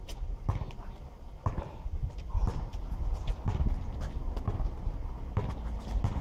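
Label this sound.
basketball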